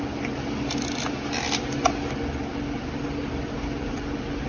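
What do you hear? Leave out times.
Pentax P30t 35 mm film SLR body, no lens fitted, being dry-fired: several single sharp clacks of the mirror and shutter releasing, and between them short runs of quick clicks from the film advance lever being wound.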